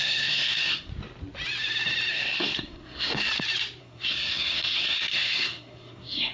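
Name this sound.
toy robot motor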